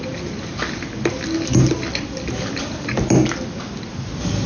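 Metal fork clinking and scraping against a bowl as food is picked up, a few short sharp clinks with two louder ones about halfway through, and quiet chewing in between.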